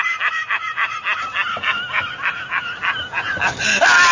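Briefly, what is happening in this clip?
A man laughing uncontrollably in rapid, high-pitched pulses.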